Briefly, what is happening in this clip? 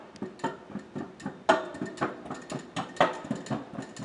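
Freestyle scooter riding down concrete stairs.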